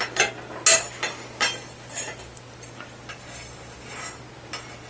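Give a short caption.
Forged steel bars and blacksmith's tongs clinking and clattering against each other and the anvil as a hot, partly forged divider leg is laid against its cold pattern piece. A quick run of sharp metallic knocks.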